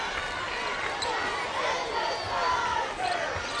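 Live basketball court sound: a basketball being dribbled on a hardwood floor over a murmuring arena crowd, with short sliding squeaks scattered through it.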